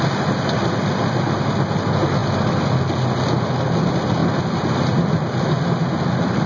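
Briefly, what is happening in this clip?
Heavy rain falling on a car's roof and windshield, heard from inside the cabin, mixed with wet road and tyre noise.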